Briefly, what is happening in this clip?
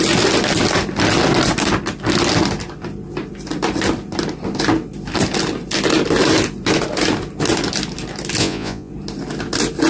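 A thin plastic zip-top storage bag crinkling in irregular bursts as it is handled and cut apart with scissors.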